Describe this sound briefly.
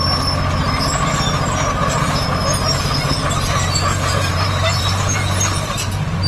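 Diesel engines of heavy earthmoving machinery running steadily.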